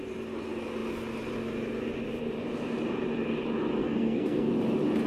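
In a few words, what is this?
airplane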